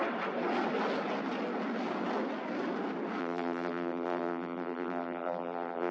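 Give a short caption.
Eurofighter Typhoon's twin Eurojet EJ200 jet engines running loud and steady as the fighter flies away, with a crackling edge throughout.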